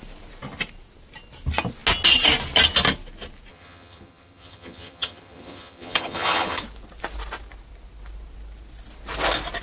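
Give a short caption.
Scattered metal clinks and knocks with quiet gaps between them, as steel hand tools and a steel bar are picked up, laid against each other and set down.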